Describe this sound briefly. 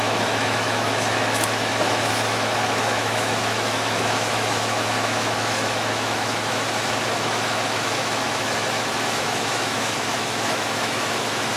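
Pusher tug's diesel engine running steadily as it manoeuvres a loaded barge.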